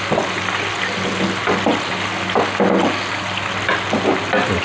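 Breaded chicken chop deep-frying in a pan of oil, a steady sizzle with scattered short clicks and taps over a faint low hum.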